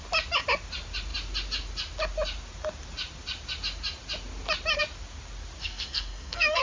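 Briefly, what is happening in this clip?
A cat chattering.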